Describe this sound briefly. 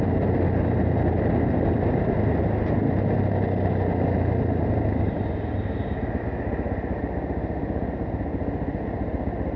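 AKT 250 Adventour (Zongshen RX3) motorcycle's single-cylinder engine running as the bike rolls to a stop.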